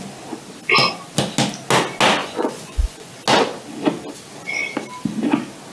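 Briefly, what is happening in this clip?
Irregular sharp taps and clicks, more than a dozen, from hands handling small items close to the microphone.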